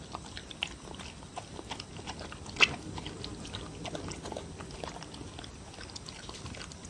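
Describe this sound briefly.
A dog eating soup from a bowl: continuous wet chewing and slurping mouth noises with many sharp little clicks.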